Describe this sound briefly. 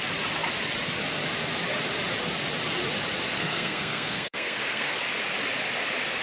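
Cascading waterfall spilling over stepped rock ledges: a steady rush of falling and splashing water.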